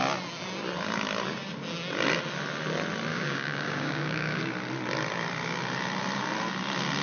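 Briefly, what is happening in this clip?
Several motocross bikes racing around a dirt track, their engines revving. The overlapping engine notes rise and fall in pitch as the riders open and close the throttle.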